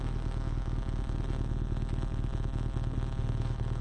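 BMW R nineT's air/oil-cooled boxer twin running steadily at low revs, a smooth even pulse.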